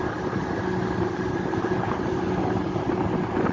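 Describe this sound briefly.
An engine running steadily with a constant drone.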